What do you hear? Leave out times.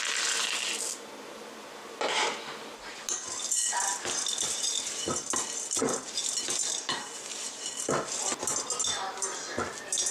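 A utensil clinking and knocking against a mixing bowl as cookie dough is worked by hand, in many short irregular clinks.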